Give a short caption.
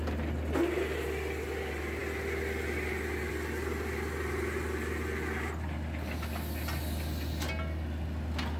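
Horizontal directional drilling rig's engine running steadily with a deep hum.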